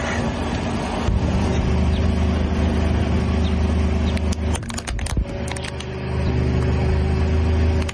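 Car engine running steadily at low revs as the tyre rolls slowly over a toy figure on asphalt, with a cluster of sharp cracks and crackles about halfway through as the toy is crushed, and a few more near the end.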